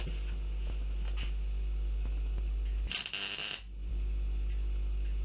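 MIG welder firing one short tack weld on a steel bracket, a loud crackle lasting under a second about three seconds in, with a few faint ticks before it. A steady mains hum sits underneath.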